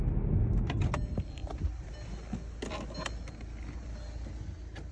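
Car road noise heard from inside the cabin, a steady low rumble, for about the first second; then, quieter, a string of scattered clicks and knocks from the stopped car's door and interior being handled.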